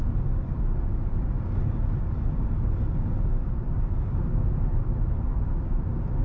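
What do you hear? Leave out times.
Steady road noise of a car cruising at about 40 mph, heard from inside the cabin: a low, even hum of tyres and engine that does not change.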